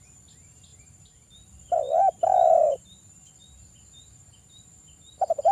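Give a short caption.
Spotted dove (tekukur) cooing.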